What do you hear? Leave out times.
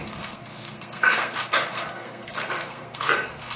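Plastic Rubik's cube clicking as its layers are turned quickly by hand.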